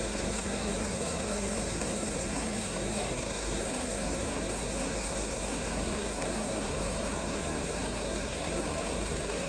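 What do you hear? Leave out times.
Portable band sawmill with its gas engine running steadily as the band blade cuts lengthwise through a tulip poplar log.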